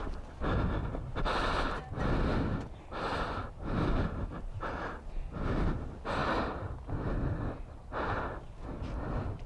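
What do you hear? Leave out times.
Tie-down straps being worked and tightened.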